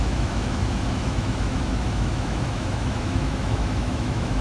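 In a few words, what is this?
waterfall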